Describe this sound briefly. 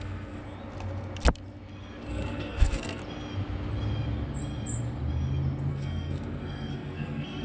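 Wild songbirds chirping outdoors, in runs of quick, high, repeated notes.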